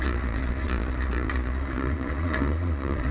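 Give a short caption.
Champ kart's engine running steadily at racing speed, heard from an onboard camera on the roll cage, with many small rattles and knocks from the chassis.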